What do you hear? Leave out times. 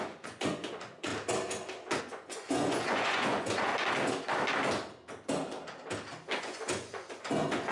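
Flamenco footwork (zapateado): a dancer's shoes stamping and tapping on the floor in three rapid runs with short lulls between, with hand-clapping (palmas) alongside.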